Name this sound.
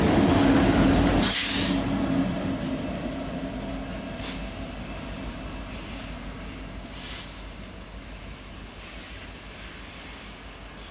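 freight train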